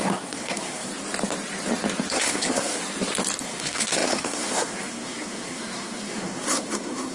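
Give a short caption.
A cat scuffling with a fur toy mouse on a fabric sofa cover.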